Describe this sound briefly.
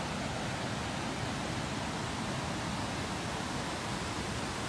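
Steady rush of a mountain stream pouring over rock ledges in small cascades, with two brief dips in level.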